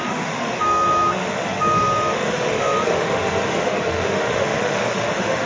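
Caterpillar wheel loader's diesel engine running, with its reversing alarm beeping four times, about once a second, before falling silent about two and a half seconds in.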